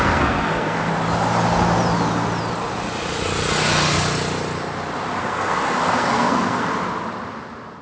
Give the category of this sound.
Sound effects > Vehicles